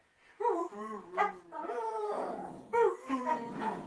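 A dog "talking" on the command to speak: drawn-out, howl-like vocalizations that waver up and down in pitch, in about three stretches with short breaks between.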